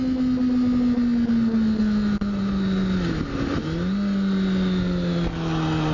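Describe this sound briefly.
2008 Kawasaki Ninja ZX6R inline-four sport-bike engine pulling hard in a race start.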